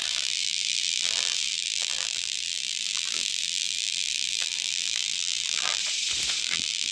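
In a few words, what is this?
insects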